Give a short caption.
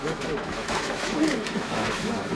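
Indistinct, low voices of several people talking quietly in the background, with no clear words.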